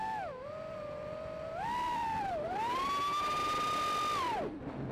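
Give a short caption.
Brushless motors of an X210 FPV racing quadcopter whining, the pitch climbing and falling with the throttle.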